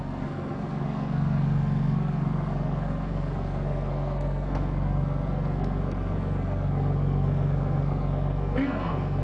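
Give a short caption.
5.9-litre Cummins diesel engine of a school bus idling steadily, heard from inside the bus cabin as a low, even hum that swells and eases slightly.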